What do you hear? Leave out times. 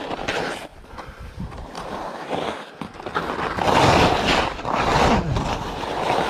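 Skis sliding and scraping over packed snow through a series of turns.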